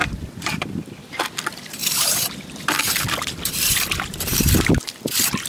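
Rubber boots splashing and squelching through shallow water and wet mud in uneven steps, with scattered small clicks and knocks.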